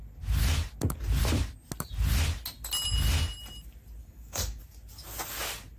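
Steel sand-casting flask being closed: the sand-filled cope scrapes and shuffles as it is set onto the drag, with several sharp metallic knocks, the loudest about four and a half seconds in.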